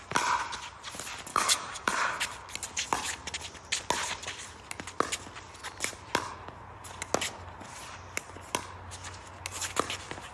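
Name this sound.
pickleball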